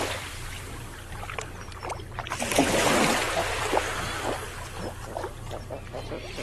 Seahouses, UK - feeding eider ducks ... with bread ...
Seahouses harbour ... feeding eider ducks with bread ... bit surreal that ... male and female calls ... pattering of their webbed feet ... calls from herring gulls ... black-headed gulls ... house sparrow ... much background noise ... lavalier mics clipped to baseball cap ...